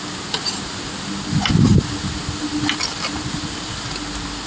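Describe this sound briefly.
Kitchen knife slicing green eggplant on a wooden cutting board.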